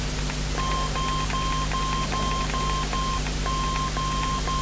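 Short, evenly pitched key beeps from a PNI HP55 CB radio as its channel buttons are pressed over and over to step through the channels, about two to three beeps a second, nine or so in all, with a short pause about two-thirds of the way through.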